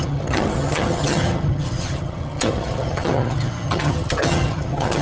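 Mechanical clunks and sharp clicks from a phone strength-testing press, about a dozen at irregular spacing, with heavier low thuds around one and four seconds in.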